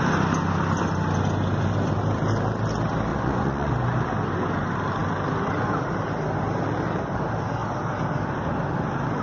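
Street traffic noise: the low engine hum of a passing auto-rickshaw fades away about halfway through over a steady rush of road noise.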